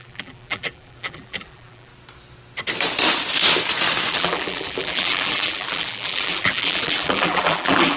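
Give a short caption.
Plastic packaging crinkling and rustling as hands unwrap and handle bagged, shrink-wrapped handguard parts, with a few sharp plastic clacks.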